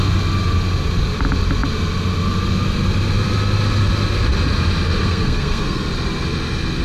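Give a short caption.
UAZ off-roader's engine running under load as it crawls through a deep, muddy rut.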